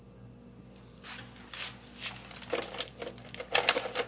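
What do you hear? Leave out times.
Plastic freezer bag crinkling and rustling as cleaned crabs are packed into it.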